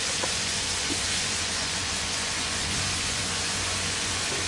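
Onion, garlic and ground-spice masala sizzling and bubbling steadily in hot oil in a frying pan, as it cooks down with a little water until the oil separates.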